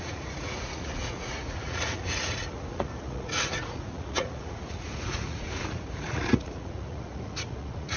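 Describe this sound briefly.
Shovel scraping and working wet concrete mix into a garden border form.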